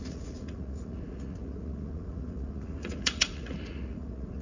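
Two sharp metal clicks close together a little over three seconds in, with a few faint ticks before them, from a torque wrench ratcheting on the nut of the starter solenoid's larger cable stud, over a low steady hum.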